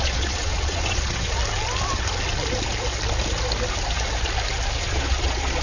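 Small creek trickling steadily over stones, with a steady low rumble underneath.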